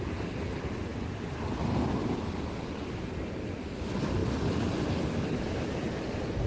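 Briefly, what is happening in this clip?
Small waves breaking and washing up the sand, swelling a couple of times, with wind rumbling on the microphone.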